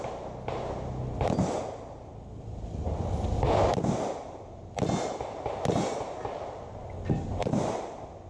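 Handgun shots fired one at a time or in quick pairs, about nine in all, spread irregularly with gaps of about a second or more, each with a short echo.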